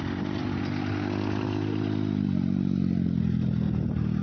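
A vehicle engine running close by, its pitch dropping about halfway through and then holding steady.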